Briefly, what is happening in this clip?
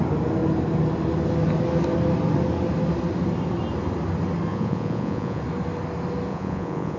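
Motor vehicle engines running at an intersection.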